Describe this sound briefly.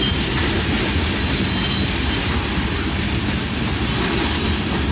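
Freight train tank cars rolling past: a steady low rumble of steel wheels on the rails with clickety-clack, and a few brief high wheel squeals.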